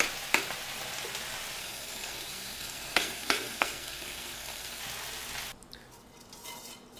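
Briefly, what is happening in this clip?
Food frying in a pan, a steady sizzle, with several sharp clinks of metal cookware and utensils.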